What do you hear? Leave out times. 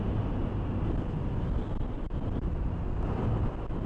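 Kymco KRV 180 scooter's single-cylinder engine running steadily while under way, with heavy wind noise on the microphone.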